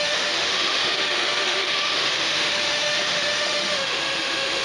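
Cooling fans of a Fossibot F3600 portable power station running hard under a load of about 1300 watts: a steady rushing whoosh with a faint whine in it, swelling a little a second or two in.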